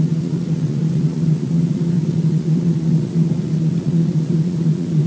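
Airbus A320 cabin noise while the aircraft taxis: a steady low hum and rumble from inside the cabin.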